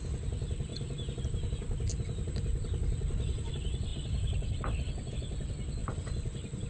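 Low steady outdoor rumble over open river water, with two short rising bird chirps about four and a half and six seconds in.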